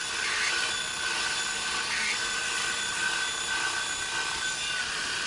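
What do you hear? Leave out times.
Benchtop band saw running and ripping through a log section along its fence: a steady sawing hiss, strongest in the highs.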